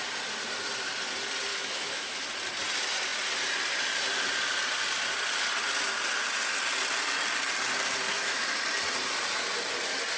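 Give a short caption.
O-gauge three-rail model trains running, among them a Lionel No. 51 Navy Yard switcher. Metal wheels clatter steadily on the track, with a gear and motor whine that swells and fades.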